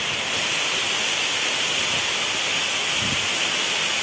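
Steady outdoor hiss, a rushing noise strongest in the upper-middle range, with a faint low thud about three seconds in.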